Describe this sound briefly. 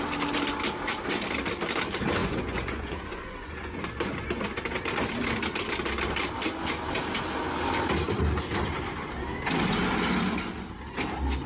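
Automated side-loader garbage truck, natural-gas powered, working curbside pickup: its engine runs and revs while the hydraulic arm grabs, lifts and dumps the carts.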